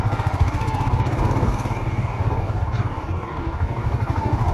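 Motorcycle engine running as the bike rides along at low speed, a steady low pulsing note.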